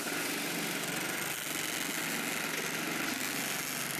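Industrial automatic template sewing machine starting up and stitching a circle through fabric clamped in its template frame, running at a steady fast speed as an even mechanical whirr.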